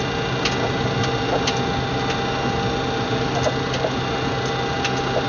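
Steady cockpit hum of an MD-80 with its Pratt & Whitney JT8D engines at idle as the jet rolls slowly onto the runway, with scattered light clicks and rattles.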